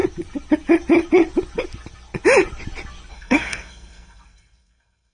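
A person laughing in quick rhythmic bursts, then two louder separate cries of laughter. The sound cuts off about four and a half seconds in.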